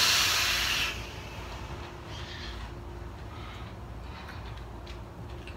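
A forceful exhale of a large vape cloud: a loud breathy hiss lasting about a second, then a few faint short breaths.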